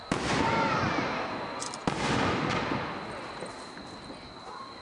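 Fireworks bursting: two loud bangs about two seconds apart, each followed by a long rumbling echo that fades away.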